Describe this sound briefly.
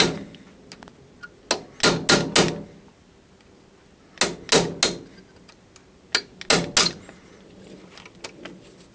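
Hammer striking a steel pin punch to drive the pin out of a roller chain link clamped in a bench vise. The taps are sharp and ringing: short groups of two or three.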